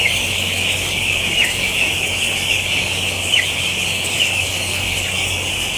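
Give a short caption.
A large flock of nine-day-old broiler chicks peeping together: a dense, continuous high-pitched chorus of overlapping cheeps, over a steady low hum.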